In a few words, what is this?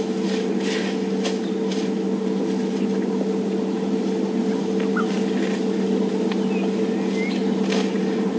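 vehicle engine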